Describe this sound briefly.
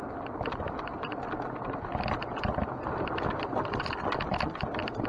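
Mountain bike being ridden on a dirt trail: steady tyre and wind noise.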